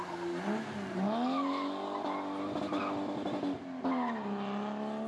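BMW E30 rally car's engine revving hard as it accelerates past. The engine note dips and climbs again near one second, then drops at a gear change about four seconds in and rises once more.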